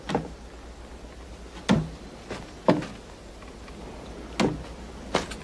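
Footsteps and knocks on wood: about seven sharp, unevenly spaced taps, over a faint low hum.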